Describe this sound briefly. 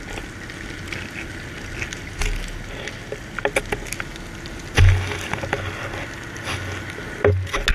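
Camera rig knocking and clicking underwater: a GoPro in its waterproof housing on a weighted trolling line, jostled as the rig shakes.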